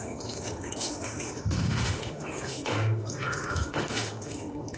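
Wooden spatula stirring thick tinda masala in a nonstick wok: about three scraping, squelching strokes roughly a second apart, starting about one and a half seconds in, over a faint sizzle of the curry cooking.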